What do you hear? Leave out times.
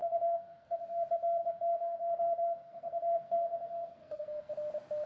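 Morse code (CW) from an amateur radio transceiver on the 17-metre band: a keyed tone near 600 Hz with band hiss between the characters.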